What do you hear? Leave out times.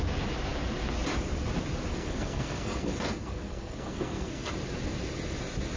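Steady low rumble and hiss of an airliner at the gate, heard from the jet bridge and aircraft door during boarding, with a few sharp knocks.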